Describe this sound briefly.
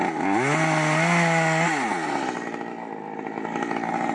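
Small petrol chainsaw running with its engine speed rising and falling again and again.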